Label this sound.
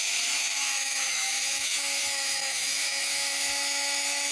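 rotary tool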